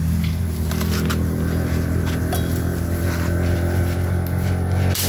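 A blade chops into firewood with one sharp, loud strike near the end, after a few lighter knocks, over a steady low motor hum.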